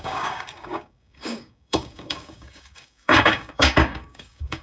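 Hands handling objects on a wooden tabletop: a brief rustle at the start, then a few sharp knocks and taps about three and a half to four seconds in.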